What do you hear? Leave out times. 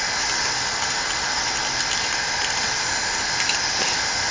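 Light clicks and crackles of a failed 3D print being handled.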